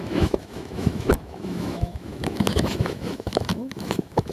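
Handling noise from a phone camera being touched and moved on a bed: a string of irregular knocks and clicks from fingers on the device, the loudest a little over a second in, over a soft rustling of bedding.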